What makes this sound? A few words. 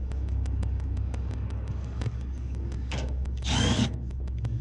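drill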